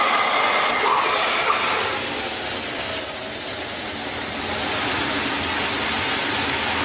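Fighter jet's turbine engine spooling up: a high whine climbs steadily in pitch for about three seconds, then holds one steady tone over a constant rush of jet noise.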